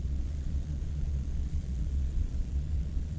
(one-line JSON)
{"title": "Nieuw Namen, Netherlands - Verdronken Land van Saeftinghe", "date": "2018-08-04 11:30:00", "description": "Locust singing on the high grass of the Saeftinghe polder. A big container from Hamburg Süd is passing on the schelde river.", "latitude": "51.35", "longitude": "4.23", "altitude": "7", "timezone": "GMT+1"}